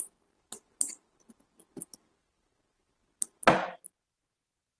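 Mouth sounds of someone eating fried fish by hand: scattered short wet clicks and smacks, with one longer, louder smack a little before four seconds in.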